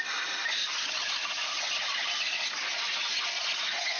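Compressed-air blow gun with a long extension nozzle hissing steadily as it blows grinding dust out of the valve ports of freshly reworked aluminium cylinder heads.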